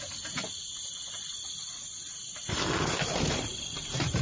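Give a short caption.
Crickets chirring steadily, with scattered clicks and knocks of things being handled.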